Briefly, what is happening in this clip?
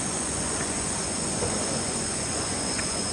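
Steady, high-pitched chorus of insects chirring in the grass, several tones sounding at once without a break.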